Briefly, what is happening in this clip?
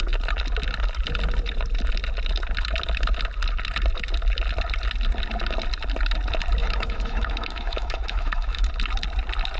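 Underwater sound heard by a submerged camera moving over a reef: a steady low rumble of moving water with constant fine crackling clicks throughout.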